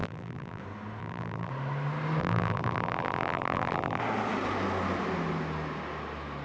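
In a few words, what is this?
car engine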